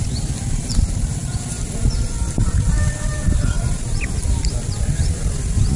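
Low wind rumble on the microphone by open water, with faint short bird chirps and a single sharp click about two seconds in.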